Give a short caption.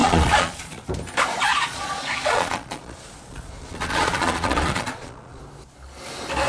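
Desktop PC tower case being handled and shifted on a tile floor.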